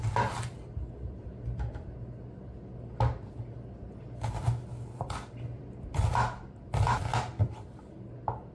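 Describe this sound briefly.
Chef's knife cutting a red onion on a bamboo cutting board.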